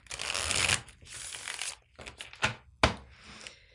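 A deck of oracle cards shuffled by hand: two rustling runs in the first two seconds, then a few sharp taps of the cards.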